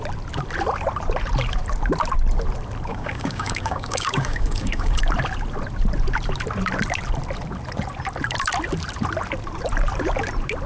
water on rocks, calm, manitoulin
Calm water light lapping onto rocks, summer (2008). Zoom H2 internal mics.
calm, rocks, water